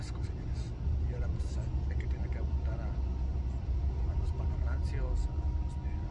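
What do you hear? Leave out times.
Steady low rumble of a coach bus on the move, heard from inside the passenger cabin, with a man talking over it.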